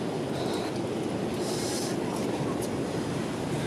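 Steady rain noise, an even hiss and patter with no break.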